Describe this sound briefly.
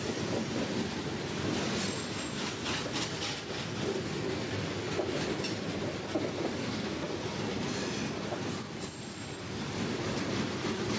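Freight train hopper cars rolling past: a steady rumble and rattle of steel wheels on rail, with brief high-pitched wheel squeals now and then.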